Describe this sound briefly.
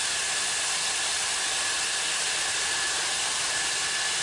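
Four Progress D-18T turbofans of an Antonov An-124 running at taxi power: a steady high whine over a loud, even hiss.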